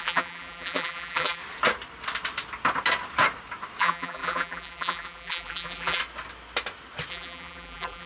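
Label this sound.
clicks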